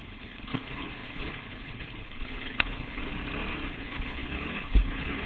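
Yamaha Raptor 660 quad's single-cylinder four-stroke engine running under load as the ATV climbs a dirt trail, its pitch shifting with the throttle. A sharp click about halfway through and low thumps near the end.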